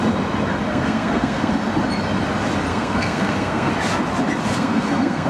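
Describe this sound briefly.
Freight train's loaded flatcars rolling past close by: a steady, loud rumble of steel wheels on rail, with a few sharp clicks as wheels cross rail joints.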